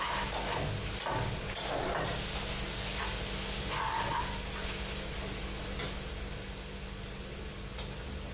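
Onion-tomato masala with ground spices sizzling in oil in a pan, stirred with a spatula that clicks against the pan a few times about a second in. The sizzle gradually dies down.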